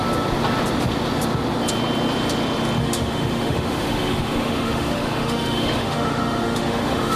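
Outdoor street ambience: a steady low rumble of road traffic or an idling vehicle under a constant hum, with faint short high beeps now and then.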